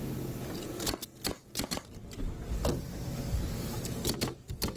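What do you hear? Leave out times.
Pneumatic framing nailer driving nails into 2x4 framing lumber: sharp shots, many in quick clusters, over a steady low hum.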